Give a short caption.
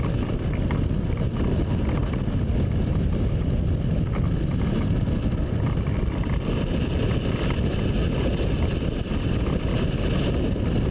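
Airflow rushing over the microphone of a camera on a hang glider in flight.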